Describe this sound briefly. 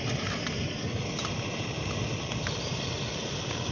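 Scattered clicks and handling knocks.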